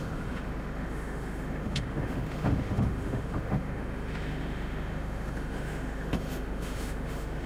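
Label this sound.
diesel engine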